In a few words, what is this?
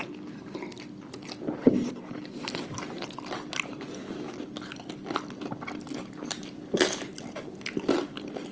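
eating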